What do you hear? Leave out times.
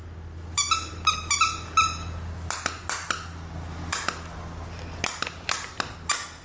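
A squeaker in a plush dog toy squeaking over and over as a small dog chews it, in quick bursts of short, high squeaks.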